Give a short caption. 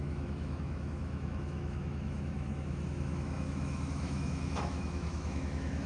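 Crawler excavator's diesel engine running steadily as the machine works in deep mud, stuck and trying to dig itself out.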